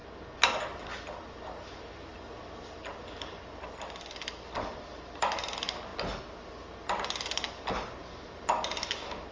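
Armstrong 3/4-inch drive ratchet clicking in about five short bursts of rapid clicks as it is swung back and forth. It is running the nut down onto a hydraulic cylinder's piston.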